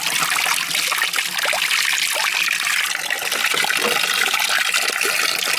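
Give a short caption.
Spring water pouring steadily from a fountain spout and splashing into a stone basin.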